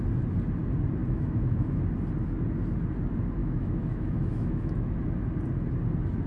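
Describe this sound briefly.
Inside the cabin of a moving Volkswagen car: a steady low rumble of engine and tyre noise at a constant pace.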